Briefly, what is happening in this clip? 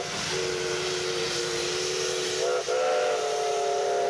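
Chime steam whistle of Canadian Pacific 4-6-2 Pacific No. 2317 blowing over the steady hiss of escaping steam.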